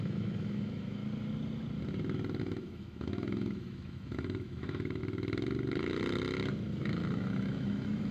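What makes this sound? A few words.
quad bike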